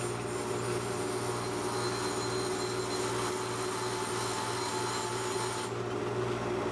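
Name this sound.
bench grinder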